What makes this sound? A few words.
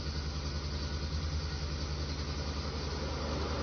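motorhome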